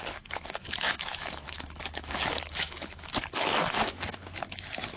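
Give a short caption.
A foil-wrapped 2012 Topps Tribute baseball card pack crinkling and tearing as it is ripped open by hand.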